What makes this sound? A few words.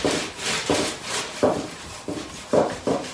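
craft iron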